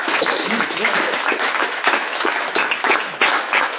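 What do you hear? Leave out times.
Audience applauding: a dense, steady stream of hand claps from a room of listeners, with a voice or two mixed in.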